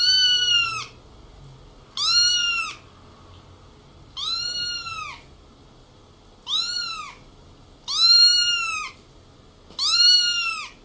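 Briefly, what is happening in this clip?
Young ginger kitten meowing.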